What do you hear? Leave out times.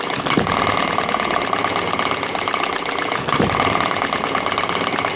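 A few clicks and knocks.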